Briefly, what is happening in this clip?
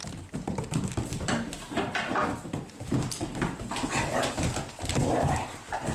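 Several puppies playing and tussling, with whimpers and short barks. Their claws click on a hardwood floor throughout.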